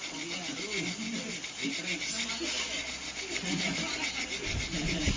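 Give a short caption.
Hand file rasping on steel in rapid, even back-and-forth strokes, taking down excess metal so a barrel can seat flush in its channel.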